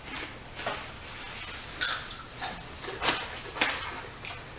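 Doritos tortilla chips crunching as they are chewed, with the chip bag crinkling as a hand reaches in; a few sharp crackles come between about one and a half and three and a half seconds in.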